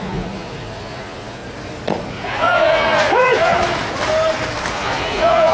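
Low ballpark background for the first two seconds, then one sharp pop as a pitched baseball is caught or hit, followed by several seconds of voices shouting and calling out.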